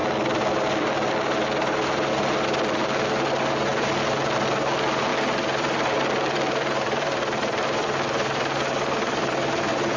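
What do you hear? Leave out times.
Helicopter working overhead with a mast slung on a long line: a loud, steady rotor and turbine sound with several held tones.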